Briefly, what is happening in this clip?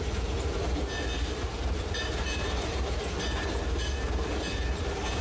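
Narrow-gauge steam locomotive running, heard from inside its cab: a steady rumble with the clatter of wheels on rail.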